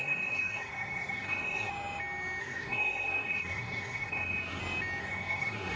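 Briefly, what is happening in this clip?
Several fire engines' sirens sounding at once as the trucks drive past: overlapping two-tone sirens stepping back and forth between two pitches.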